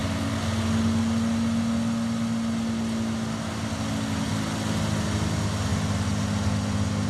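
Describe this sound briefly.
Tow-behind brush chipper's engine running steadily at working speed.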